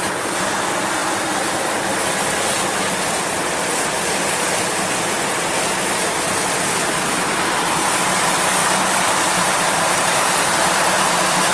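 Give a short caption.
A ferry's engine running steadily under way, with the wash of water churned up behind the boat.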